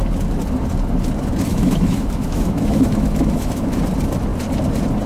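Car driving on a gravel dirt road, heard from inside the cabin: a steady low rumble of tyres and engine, with faint scattered ticks.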